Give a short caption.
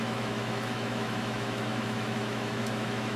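A room heater running: a steady, unchanging hum over an even hiss.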